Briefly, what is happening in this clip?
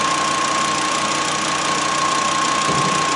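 Volkswagen Jetta's 2.5-litre five-cylinder engine idling steadily, under an even hiss with a constant high-pitched whine.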